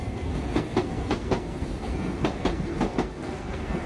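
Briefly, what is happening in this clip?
Japanese level-crossing warning bell ringing in a steady pulsing clang.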